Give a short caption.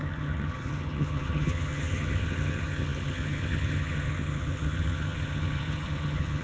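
Distant McDonnell Douglas MD 520N NOTAR helicopter hovering, its turbine and rotor making a steady drone with a faint thin whine.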